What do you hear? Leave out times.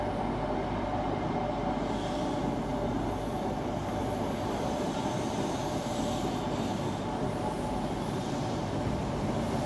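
Mark 3 coaches of an InterCity 125 High Speed Train rolling slowly past on the rails: a continuous rumble with a steady drone.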